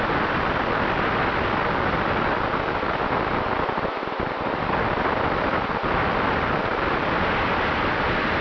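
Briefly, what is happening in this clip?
Steady wind rush over the onboard camera's microphone of a Sonicmodell Mako FPV flying wing in flight.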